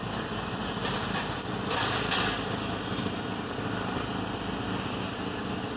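A vehicle engine idling steadily with a low hum, with two brief noisy sounds a little after one and a half seconds in.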